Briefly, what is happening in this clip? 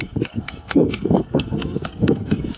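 Hammer driving a metal tent stake into the ground.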